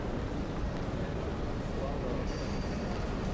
bangalor, karnataka, airport, custom hall
waiting in a row of passengers for passport and custom contraol at bangalor airport. a huge wide and high hall filled with voices of the traveller and the chirps of a group of small local birds
international ambiences and topographic field recordings